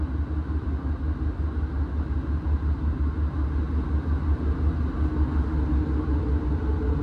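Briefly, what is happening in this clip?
Steady low rumble inside an Alstom NS-93 rubber-tyred metro car as the train runs.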